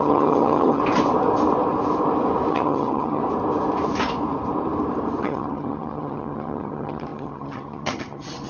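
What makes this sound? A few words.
turntable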